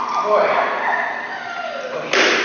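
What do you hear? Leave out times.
A person's voice speaking to a dog in short phrases.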